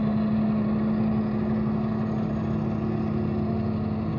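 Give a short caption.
Crab fishing boat's engine running, a faint steady hum that holds one pitch.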